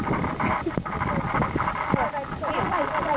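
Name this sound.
laughter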